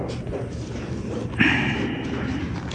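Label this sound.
plastic bag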